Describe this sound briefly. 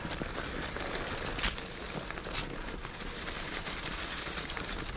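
Wind rushing over the microphone as an electric mountain bike rolls fast down a grassy trail, its tyres rumbling over the ground, with scattered clicks and rattles from the bike over bumps.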